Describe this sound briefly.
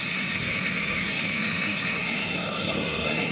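Small Harbor Freight Predator portable generator running steadily at a constant engine speed under the load of a sump pump.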